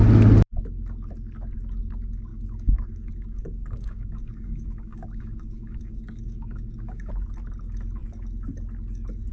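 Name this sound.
trolling motor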